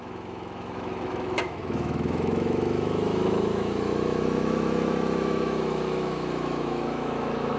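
Predator 9500 inverter generator's 459cc gasoline engine running, a switch click about one and a half seconds in as a heater is switched on, then the engine speeding up and running louder and steadily as eco mode throttles up to carry the heavy load of about 7 kW.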